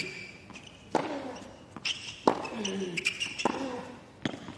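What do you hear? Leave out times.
Tennis rally.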